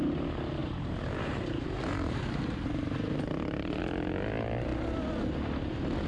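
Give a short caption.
KTM EXC 250 F four-stroke single-cylinder enduro engine running hard off-road, its pitch rising and falling again and again as the throttle opens and closes.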